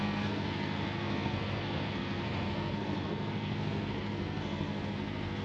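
Small sailboat's engine running steadily while motoring along, with a constant rush of wind and water over it.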